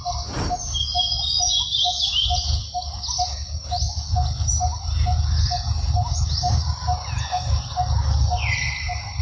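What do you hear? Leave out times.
Outdoor forest ambience: scattered bird chirps over a steady high-pitched drone.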